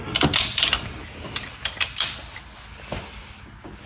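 Metal clicks and clinks of an open-end wrench and screwdriver working a valve-adjuster locknut on a Honda H22 rocker arm as it is snugged down. A cluster of sharp clicks comes in the first second, then only a few faint ticks.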